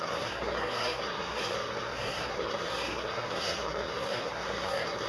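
Fingertips massaging shampoo through a wet, lathered Old English Sheepdog coat, making soft swishing rubs at a steady pace of about three strokes every two seconds, over a steady background hum.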